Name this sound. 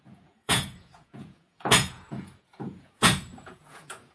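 hammer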